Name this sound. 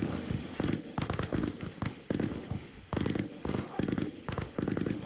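voice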